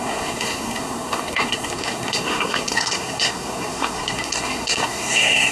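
Irregular plastic clicks and taps as foam darts are pushed one at a time into a Nerf gun's magazine, with one sharp click about one and a half seconds in and a brief rustle near the end.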